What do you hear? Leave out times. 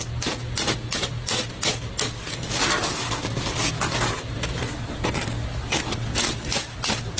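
Steel tongs and a wire skimmer clicking and clinking against the steel fryer and trays.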